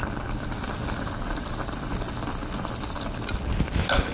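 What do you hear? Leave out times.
Mushrooms braising in soy sauce simmer softly in a clay pot over low heat.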